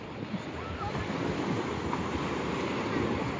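Sea surf washing onto a beach: a steady rushing wash of waves that swells slightly over the few seconds, with faint distant voices.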